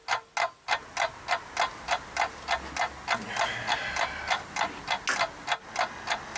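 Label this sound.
clock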